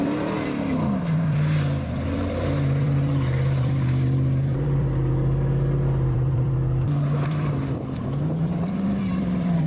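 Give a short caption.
Beater 4x4 pickup truck's engine accelerating hard.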